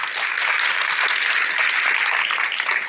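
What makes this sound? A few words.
applause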